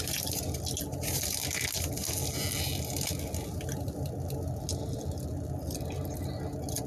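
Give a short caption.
Close-up wet chewing and smacking of mozzarella string cheese, eaten with the mouth open: many short sharp clicks and squelches.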